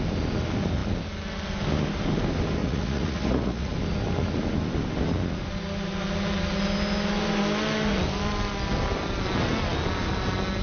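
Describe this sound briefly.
FPV quadcopter's electric motors and propellers whining, with several tones at once whose pitch shifts and wavers up and down as the throttle changes.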